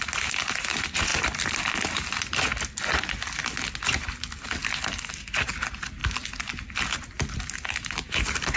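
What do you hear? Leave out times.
Dried plaster clay shells cracking and crunching as fingers press and crush them.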